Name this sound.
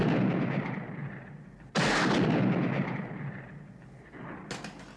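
gunshot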